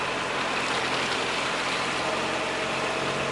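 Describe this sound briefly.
Engine of a small off-road utility vehicle running steadily as it drives, heard from aboard.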